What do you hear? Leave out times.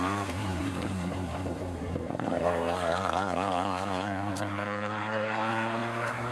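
Škoda Octavia Kit Car race car's engine at full throttle, its pitch climbing and falling through the gears.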